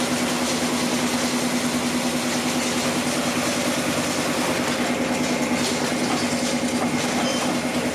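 Motor-driven paper tube rolling machine running steadily: a constant hum with a fast, even pulsing from its drive.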